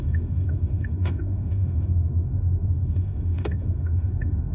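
Steady low rumble of a car heard from inside the cabin, with a light regular ticking a little over twice a second. Two sharp clicks come about a second in and again past three and a half seconds.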